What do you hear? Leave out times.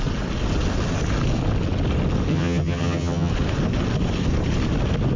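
Heavy, steady wind noise buffeting the microphone, strongest in the low rumble, with a few brief dropouts.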